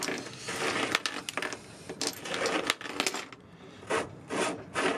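Stainless-steel deck waste-fitting cap being unscrewed with a deck-plate key and then by hand: small metal clicks and scraping of the threads, turning into a string of short rasps near the end.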